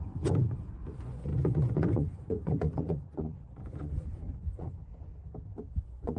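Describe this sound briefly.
Channel-lock pliers gripping and turning a threaded plastic bulkhead cap inside a hollow plastic pond skimmer box, snugging it down on its silicone seal: a run of irregular clicks, knocks and creaks.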